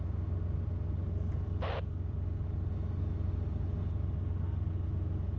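Steady low hum of a bulk carrier's machinery, with a brief hiss about two seconds in.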